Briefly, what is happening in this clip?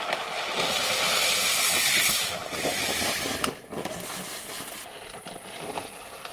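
Drift trike's hard plastic rear wheels sliding on asphalt.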